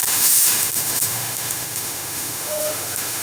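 Buttered sandwich sizzling on a hot tawa (flat griddle): a loud hiss as the bread meets the pan that dies down after about a second, then a quieter sizzle with scattered crackles.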